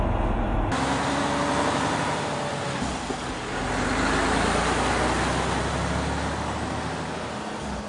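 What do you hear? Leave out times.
Mercedes-Benz Actros truck's diesel engine running under way, a steady low drone.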